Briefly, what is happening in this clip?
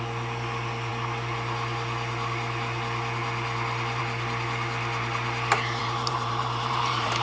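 La Spaziale S1 Vivaldi II espresso machine's steam wand hissing in a stainless pitcher of milk, steaming and frothing it for a cappuccino.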